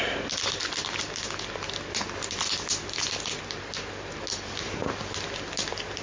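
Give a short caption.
Foil wrapper of a Pokémon TCG booster pack crinkling and tearing as it is pulled open by hand.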